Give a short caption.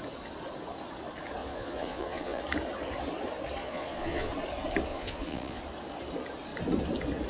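Steady rain falling, with single drops ticking sharply as they hit.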